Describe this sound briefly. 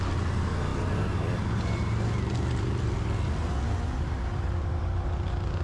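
Quad bike (ATV) engine running under way, heard from on board as a steady low drone.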